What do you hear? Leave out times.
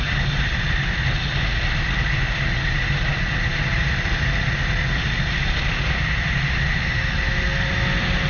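Triumph Daytona 675's inline-three engine with an Arrow exhaust cruising at steady revs at highway speed, under heavy wind noise on the microphone.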